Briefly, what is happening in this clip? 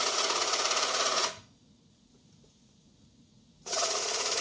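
A CMI cordless drill runs at speed, spinning a kitchen mixer through its repaired, 3D-printed nylon drive.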